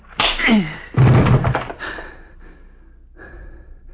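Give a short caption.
Radio-drama murder acted out.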